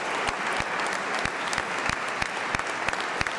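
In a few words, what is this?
applause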